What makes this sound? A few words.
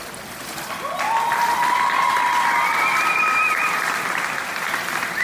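applause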